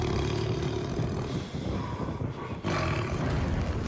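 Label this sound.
lion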